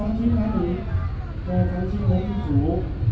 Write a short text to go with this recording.
School and community residents sports competition